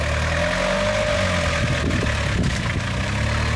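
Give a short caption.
Asia Rocsta 4x4's engine labouring as it crawls up a steep, rutted dirt track, the revs rising and falling again and again as the driver works the throttle.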